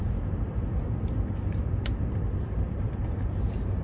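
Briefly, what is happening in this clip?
Steady low rumble of a car's cabin, with a few faint clicks scattered through it.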